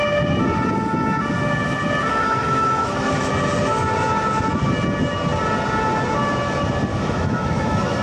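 Low-floor tram rounding a tight turning loop, its wheels squealing on the curve in several high tones that keep jumping in pitch, over the steady rumble of wheels on rail.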